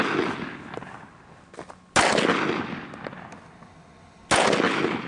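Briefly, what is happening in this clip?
Nine shots from a Glock 17 9 mm pistol, each with a long fading tail.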